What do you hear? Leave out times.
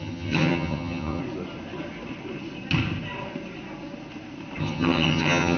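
A basketball bouncing on a hardwood gym floor during play, heard as irregular thuds, with scattered voices of players and spectators around it.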